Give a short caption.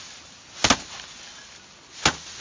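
Bundles of harvested rice paddy beaten by hand against a wooden threshing board: sharp woody knocks, about seven at uneven intervals, one of them doubled, as several threshers strike in turn.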